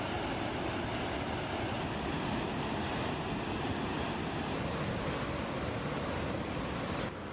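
Whitewater of Rainie Falls, a rapid on the Rogue River, rushing steadily over rocks. It turns slightly softer near the end.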